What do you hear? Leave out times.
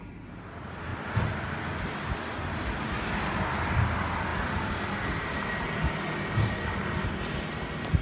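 Road traffic noise.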